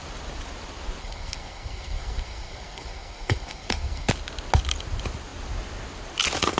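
Wood being struck in chopping blows: four sharp knocks about half a second apart, then a quick cluster of knocks near the end.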